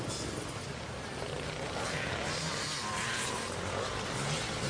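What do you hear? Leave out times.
Off-road enduro motorcycle engines running and revving, with voices among them.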